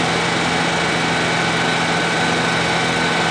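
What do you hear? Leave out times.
Fire engines' engines running steadily, with a constant high whine over the engine noise. The sound changes abruptly several times where shots are cut together.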